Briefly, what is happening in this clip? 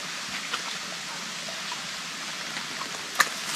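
Shallow forest stream trickling steadily, with scattered small clicks.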